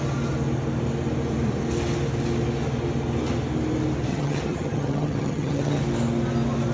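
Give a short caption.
Steady low machine hum of a shop's refrigerated display cases, with a few faint clicks.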